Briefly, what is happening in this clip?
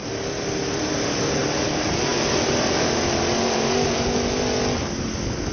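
Crate late model's V8 engine heard from inside the car at racing speed.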